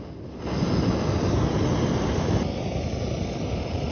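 Backpacking gas-canister stove burning under a pot, a steady rushing roar that grows louder about a second in as its valve is turned up.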